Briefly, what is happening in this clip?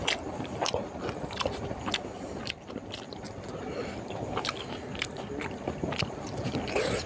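Close-up eating sounds of a person chewing a mouthful of rice and smoked pork.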